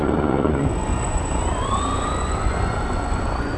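Propeller motors of a large radio-controlled Hughes H-4 Spruce Goose model flying boat running with a steady hum as it flies low over the water, throttled back about half a second in. After that a thin whine rises slowly in pitch as the model comes down onto the water.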